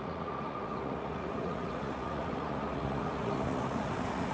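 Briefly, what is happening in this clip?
A van approaching and driving over the level crossing.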